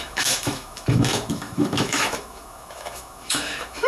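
Tarot cards being shuffled and drawn: soft rustling of the cards with a couple of sharp card snaps, one about half a second in and another near the end.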